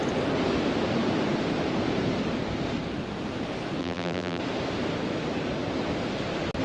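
Ocean surf washing against a rocky sea cliff, a steady rushing with wind buffeting the microphone. The sound cuts off abruptly near the end.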